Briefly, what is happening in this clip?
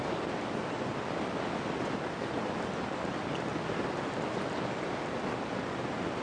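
Steady, even rushing background noise of an open outdoor field, with no clear event standing out.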